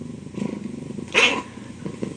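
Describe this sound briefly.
Cats meowing: one long wavering meow.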